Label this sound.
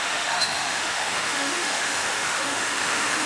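crane engine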